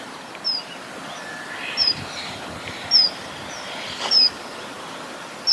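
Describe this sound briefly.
Common kingfishers calling.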